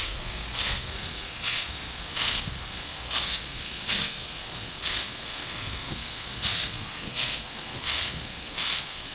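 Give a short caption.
Water jet from an open fire hydrant's spray cap hissing steadily.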